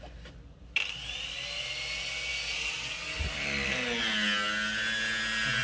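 A loud, high-pitched mechanical whine begins suddenly about a second in. It holds several tones together that waver and slide down in pitch, over a lower tone that also rises and falls.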